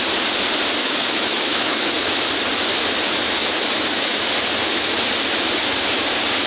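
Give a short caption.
Waterfall pouring over rocks into a pool.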